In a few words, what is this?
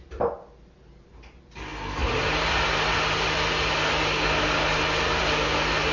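electric motor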